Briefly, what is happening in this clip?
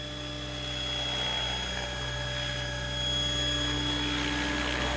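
Electric Mikado Logo 600 RC helicopter in flight.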